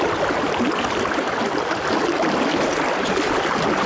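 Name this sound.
river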